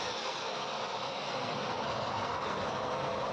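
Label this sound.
frying sizzle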